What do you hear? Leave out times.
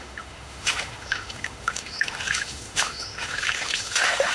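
Shallow stream trickling, with bouts of louder splashing and sloshing.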